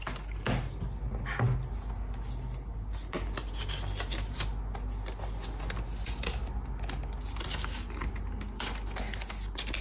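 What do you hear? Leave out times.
Paper inserts and the iPad's protective plastic film being handled and peeled off.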